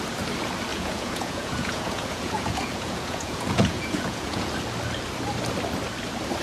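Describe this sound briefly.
Steady lakeside outdoor ambience.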